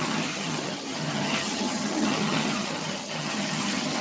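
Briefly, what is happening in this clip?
Carpet extraction machine's vacuum pulling air and water up through a stainless steel floor wand as it is worked across carpet in strokes.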